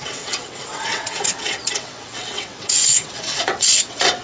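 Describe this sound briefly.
Steel hand tools clicking and scraping against a cast-iron exhaust manifold flange as a socket and a drill bit are worked in its bolt hole: scattered short metallic clicks and a few louder scrapes.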